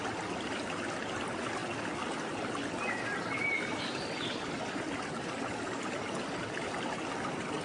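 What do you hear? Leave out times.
Steady trickling water with scattered high chirps of small birds.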